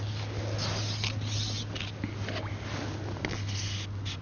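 Fishing pole sections sliding through the hands and back over a pole roller as the pole is shipped out, a series of short rubbing, hissing scrapes.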